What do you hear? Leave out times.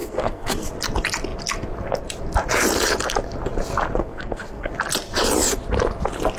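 Close-miked eating of sauce-glazed pig's trotters: biting into and chewing the sticky skin.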